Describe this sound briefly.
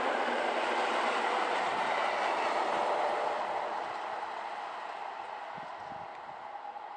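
Two coupled class EN57 electric multiple units passing by on the rails.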